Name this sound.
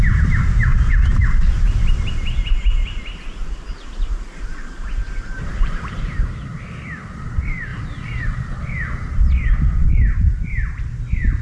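bird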